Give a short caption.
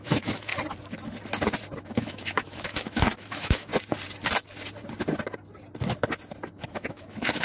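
Unboxing noises: a box cutter slicing packing tape and cardboard, and cardboard scraping and rustling as the box is opened.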